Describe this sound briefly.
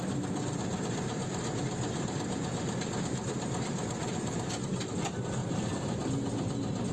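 Rice combine harvester running steadily as it cuts through the crop, heard from inside the cab: a constant, dense engine and machinery noise with no breaks.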